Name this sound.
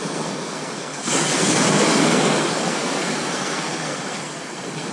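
ocean waves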